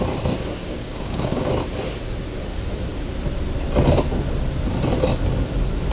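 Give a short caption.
Fabric scissors snipping through the layered edge of a quilted placemat (cotton top, batting and backing), a series of short cuts at an uneven pace as the blades work around a curve.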